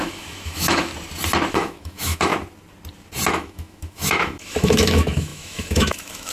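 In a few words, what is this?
pot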